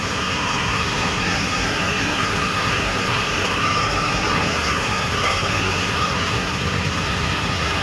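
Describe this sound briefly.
Fiat 480 tractor's three-cylinder diesel engine running steadily, driving a wheat thresher.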